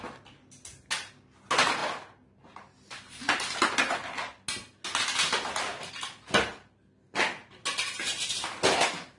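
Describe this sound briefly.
Plastic toy pieces and cardboard game boxes clattering and rattling as they are handled, in irregular bursts with a few longer rattles.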